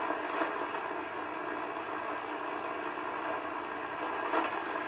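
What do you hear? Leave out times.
Steady hiss of static from a Hallicrafters SX-100 shortwave receiver's speaker, with a few faint clicks.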